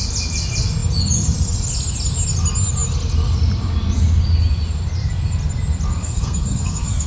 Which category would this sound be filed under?
Soundscapes > Nature